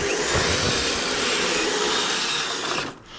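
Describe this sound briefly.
Kyosho Blizzard RC snowcat's electric motor and gears whining as it drives its tracks up a snow bank, the pitch wavering with the throttle.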